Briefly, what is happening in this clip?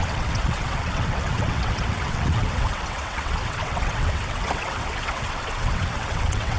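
Shallow river running over a stony bed, a steady rush of water.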